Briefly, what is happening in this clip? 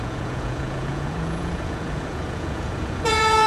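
Fire engines responding.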